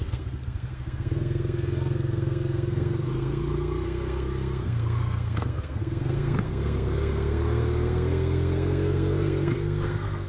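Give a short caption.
Honda XR70R mini dirt bike's small single-cylinder four-stroke engine running as it is ridden, its pitch rising and falling repeatedly as the throttle opens and closes.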